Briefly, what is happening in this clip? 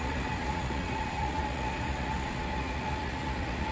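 Bread factory machinery running steadily.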